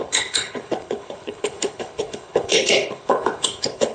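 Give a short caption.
TV decoder audio glitching: the broadcast sound is broken into short, granulated fragments with a stuttering, delay-like repeat.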